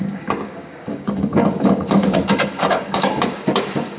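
Rapid metallic clicking and clattering as a two-post car lift's swing arm is worked on its pivot, at the toothed arm-lock gear, over a steady low hum. The clicking is densest from about a second in until near the end.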